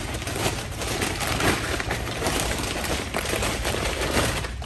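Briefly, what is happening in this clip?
Newspaper wrapping crumpling and rustling in irregular crackles as it is pulled off a camera by hand.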